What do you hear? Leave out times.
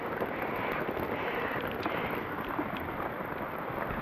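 Heavy rain pouring down on a river and a small boat: a steady, dense hiss, with scattered sharp taps of drops striking close by.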